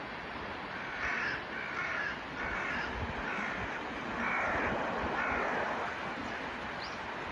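A crow cawing about six times in a row, harsh calls with the loudest near the middle, over a steady background hiss.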